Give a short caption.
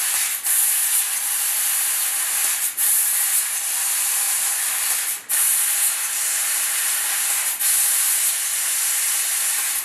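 6 kW fiber laser cutting head cutting 8 mm brass plate: a steady, high hiss of the assist-gas jet blowing through the cut.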